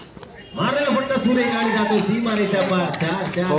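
A cricket bat striking the ball once, a sharp crack just after the start, followed by a man's voice calling out loudly for most of the rest.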